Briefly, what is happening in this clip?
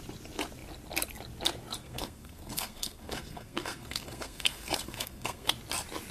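Two people chewing and eating rice and curry with their hands close to the microphone, with many short clicks and smacks of mouths and fingers throughout.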